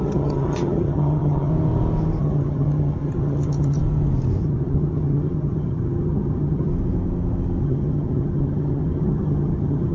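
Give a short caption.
Ferrari GTC4Lusso T's 3.9-litre twin-turbo V8 pulling under acceleration, heard from inside the cabin.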